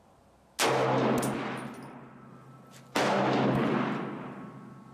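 Two shots from a semi-automatic AR-10-pattern rifle in 6.5 Creedmoor, a Bear Creek Arsenal upper on an Aero Precision M5 lower, about two and a half seconds apart. Each is a sharp crack followed by a long echoing decay.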